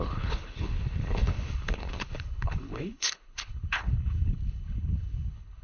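Wind buffeting the microphone in an uneven rumble, with three sharp clicks in quick succession a little past the middle.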